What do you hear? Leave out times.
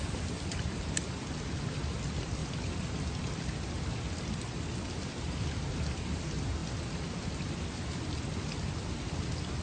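Steady rush of flowing river water.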